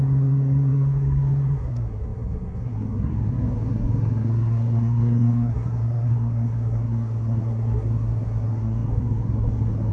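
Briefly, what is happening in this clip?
Big-block V8 of a 1970 Chevrolet Chevelle SS, heard from inside the cabin. It cruises at a steady low rumble.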